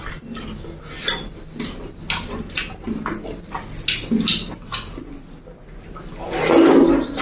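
Close-miked wet chewing of curry and rice, with frequent small lip-smacks and mouth clicks, and one much louder wet mouth noise about six seconds in as another handful goes in.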